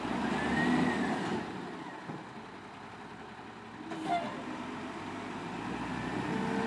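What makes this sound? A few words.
garbage truck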